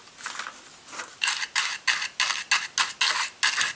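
A toothbrush scrubbing around a plastic palette well to load it with burnt sienna watercolour paint for spattering. It makes a run of short, scratchy strokes, about four a second, which begins faintly and becomes steady about one and a half seconds in.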